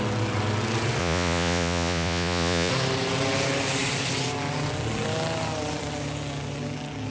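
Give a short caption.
Several race car engines running hard together on the track, their engine notes wavering and rising and falling as the cars circle.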